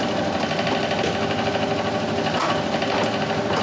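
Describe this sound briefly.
A steady electric motor hum with a fine, fast rattle, with scattered sharp clicks of plastic and metal as the air conditioner's front casing and screws are worked by hand.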